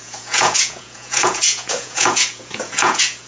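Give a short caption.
A kitchen knife slicing carrots on a cutting board.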